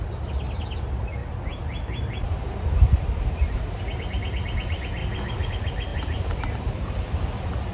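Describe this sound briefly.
Liquid poured from a glass jar through a metal mesh strainer and funnel into a plastic bottle.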